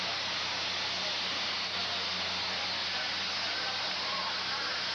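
Steady loud rushing noise of a large building fire and the firefighting around it, recorded on an old camcorder with a steady low hum underneath. Faint voices rise and fall in the background.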